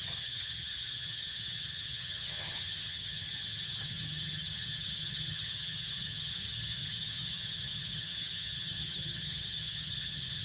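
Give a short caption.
Loud, steady, high-pitched insect chorus that drones on without a break, with a few faint short sounds scattered through it.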